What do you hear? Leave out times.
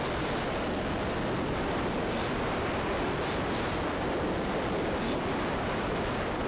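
Two-stroke 250 dirt bike engine under way on a trail, revving up and down with the throttle, with wind noise on the helmet microphone.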